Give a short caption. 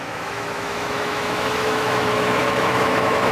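Nissan Patrol's TB48 4.8-litre straight-six petrol engine working hard as the SUV ploughs through deep snow.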